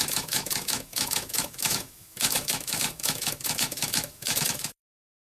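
Typewriter keys struck in a rapid clattering run, several strikes a second, with a short pause about halfway, stopping abruptly a little after four and a half seconds in.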